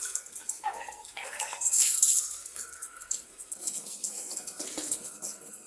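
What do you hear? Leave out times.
Water poured from a plastic dipper over a lathered cat, splashing onto and through a wire cage as the shampoo is rinsed off. It starts with one long pour and goes on in several shorter pours with pauses between them.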